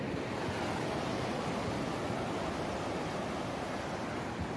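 Ocean surf breaking on a sandy beach: a steady wash of waves, with wind buffeting the microphone.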